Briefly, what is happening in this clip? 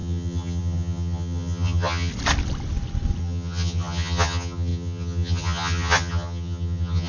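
Water sloshing and dripping with several sharp splashes as a wading person lifts a clump of water hyacinth, roots and all, out of the water, over a steady low rumble.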